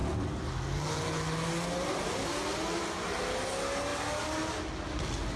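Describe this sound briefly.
Loud car engines revving and accelerating hard, their pitch sweeping up and falling back several times over steady road noise.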